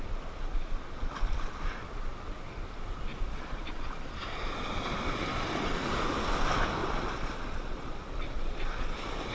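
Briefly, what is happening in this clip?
Surf washing and breaking around the angler's legs, with wind buffeting the microphone.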